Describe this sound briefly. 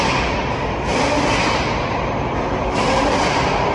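Bus garage background noise.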